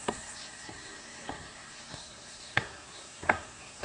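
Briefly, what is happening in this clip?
Footsteps climbing wooden stairs.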